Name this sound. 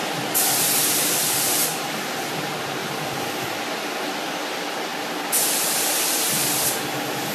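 spray gun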